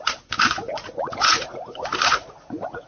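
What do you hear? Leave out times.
Plastic Rubik's cube being twisted by hand: its layers clack and scrape with each turn, about six sharp clicks at uneven intervals with faint squeaky rubbing between them.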